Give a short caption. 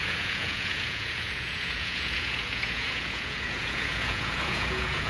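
Road traffic on a wet street.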